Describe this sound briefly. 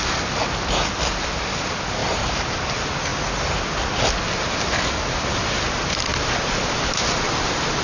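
Knife blade shaving thin curls off a dry wooden stick, carving a feather stick: several short scraping strokes at irregular intervals.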